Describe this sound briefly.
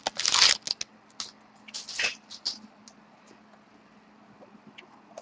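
Foil wrapper of a hockey card pack being torn open and crinkled.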